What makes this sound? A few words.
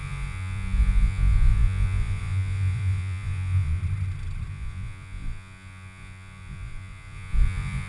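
car engine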